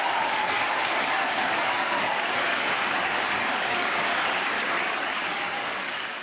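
Crowd applauding, a dense steady clapping that fades away near the end.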